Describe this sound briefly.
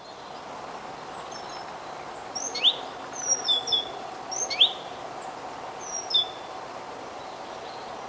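Wild birds calling in woodland.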